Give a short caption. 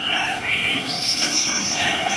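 Orange-headed thrush singing: a long, almost unbroken run of quick, varied chirps and rising and falling whistled notes, with only short breaks.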